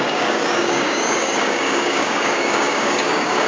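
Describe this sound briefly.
Railway turntable turning with a steam locomotive on it: a steady grinding rumble from the bridge wheels and drive.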